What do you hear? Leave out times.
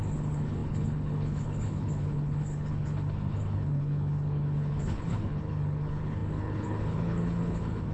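Rally car's engine heard from inside the cabin while driving a gravel stage, over a steady rumble of tyres on gravel. The engine note holds steady for long stretches.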